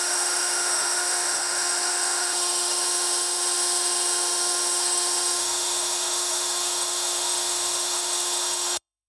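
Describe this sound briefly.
Cordless drill in its low gear at full trigger, boring a pilot hole into a steel grill guard tube.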